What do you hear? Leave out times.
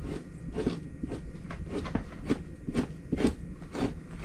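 Two-handled fleshing knife scraping fat and membrane off a beaver hide stretched over a fleshing beam.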